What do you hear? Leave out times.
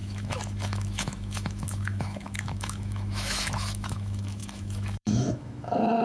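A pug chewing banana: soft, scattered wet clicks and smacks of mouth and teeth.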